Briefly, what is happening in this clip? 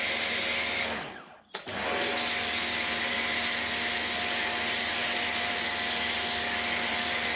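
Kärcher electric pressure washer running a foam cannon: a steady motor-and-pump hum under the hiss of foam spraying.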